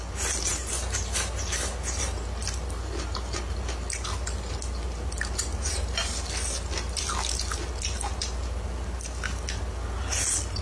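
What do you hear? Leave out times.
Close-miked eating of thick rice noodles in chili sauce: wet chewing and mouth clicks throughout, with several longer hissing slurps of noodle strands. A steady low hum runs underneath.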